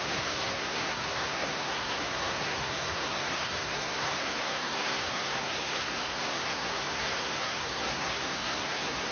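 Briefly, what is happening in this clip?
Steady rain falling on forest foliage, an even, unbroken hiss.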